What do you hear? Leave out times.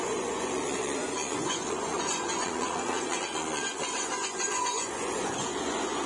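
Truck-mounted borewell drilling rig drilling, its engines and drill running with a steady, loud mechanical noise.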